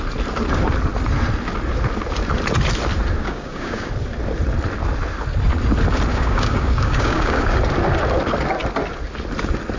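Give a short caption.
Wind buffeting the microphone of a mountain-bike action camera, with the bike rattling and the tyres crunching over a loose dirt trail; many short knocks and clicks come from the rough ground.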